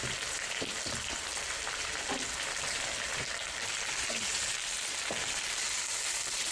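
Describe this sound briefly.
Sliced beef and onion sizzling steadily in a hot wok, with occasional scrapes and knocks of a wooden spatula stirring the meat.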